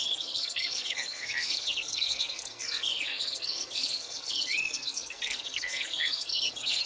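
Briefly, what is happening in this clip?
Dense chorus of a large flock of birds chirping and calling all at once, many short high chirps overlapping without a break.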